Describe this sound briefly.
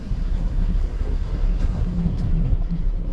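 Steady low engine and road rumble of a coach bus, heard from inside its cabin as it drives slowly. A few short horn toots sound now and then.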